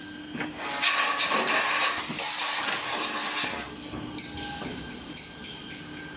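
Toilet paper rewinder machine running: a steady hum with scattered mechanical knocks and clatter, and a rushing hiss from about one to three and a half seconds in. The hum drops away after about four seconds.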